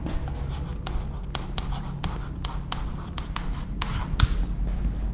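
Chalk writing on a blackboard: a string of short sharp taps as the strokes land, with a couple of longer scratchy strokes about three and a half seconds in.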